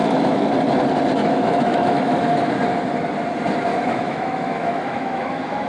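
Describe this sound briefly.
Tram running around a curve on its rails.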